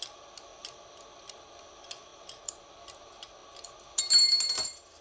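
Glassworking bench torch hissing steadily while light ticks come from the crimped glass neck. About four seconds in, a loud crack with a high ringing clink: the stressed neck snaps and the blowpipe end pops off.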